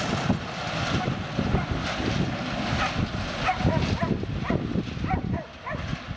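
Loaded freight wagons of a cement train rumbling and clattering over the rails as the end of the train passes and draws away, fading about five and a half seconds in. Through the second half a dog yaps repeatedly.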